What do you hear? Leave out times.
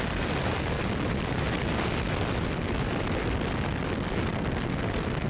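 Steady wind rushing over the microphone of a camera on a moving motorbike, with road and engine noise mixed in.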